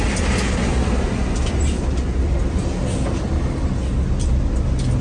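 Bus engine running with a steady low rumble; about four and a half seconds in, a steady hum joins the engine note.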